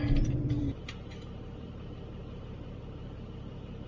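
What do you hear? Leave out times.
Car engine running with a low rumble, with several sharp clicks and a brief squeak over it.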